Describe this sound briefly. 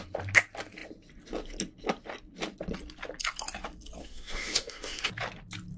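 Boiled octopus being chewed close to a microphone: a continuous run of sharp mouth clicks and smacks.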